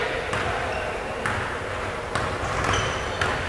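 A ball striking a hard indoor floor or wall about once a second, four times, mixed with short high squeaks of sneakers on a gym floor during an adball game.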